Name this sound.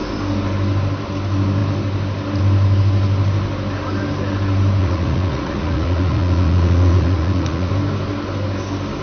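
motor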